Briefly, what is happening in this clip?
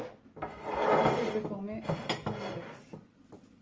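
Ground-meat kefta mixture being mixed in a bowl.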